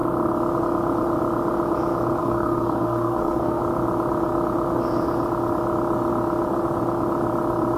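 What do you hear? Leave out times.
Steady machine hum made of several held tones, the strongest one low-pitched, unchanging throughout.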